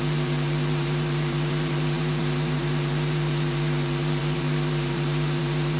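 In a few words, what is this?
electrical hum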